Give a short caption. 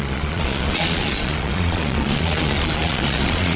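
A New York City subway train running across the steel Williamsburg Bridge, its rumble building as it comes closer.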